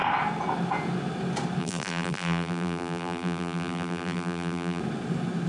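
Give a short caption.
Refrigerator door being opened, with a brief rustle and a few sharp clicks and knocks from it and the jars and bottles in its door shelves, over a steady low hum in the kitchen.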